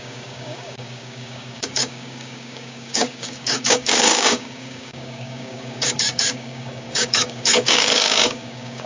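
Cordless impact drivers driving screws into a pine frame: several short trigger blips to start each screw, then a longer run of about half a second to sink it, twice over, about four seconds in and again near the end.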